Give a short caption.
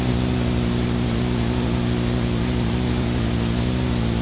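Steady electrical hum with a stack of even overtones under a faint hiss, unchanging throughout: the sound of a blank stretch of videotape playing back.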